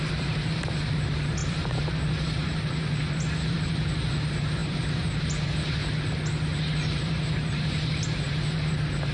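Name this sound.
train horn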